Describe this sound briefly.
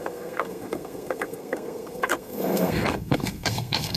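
Phillips screwdriver turning screws out of a sliding patio door handle: faint scraping and small clicks of the screwdriver working.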